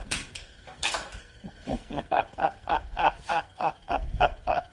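A man laughing: a run of short, even laughs at about four a second that begins about two seconds in, after a few short sharp sounds.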